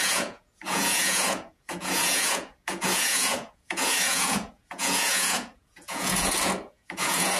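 Steel cabinet scraper shaving a red oak bow limb in steady strokes, about one scrape a second with a short pause between each: wood being taken off the limb to tiller it and correct a twist.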